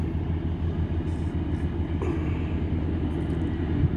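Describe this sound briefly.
Diesel engine of a side-boom pipelayer running steadily, a low even drone.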